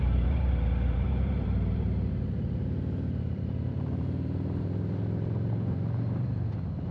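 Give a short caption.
Harley-Davidson Road King's V-twin engine pulling away and accelerating.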